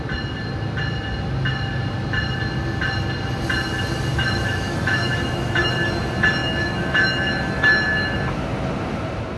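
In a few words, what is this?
locomotive bell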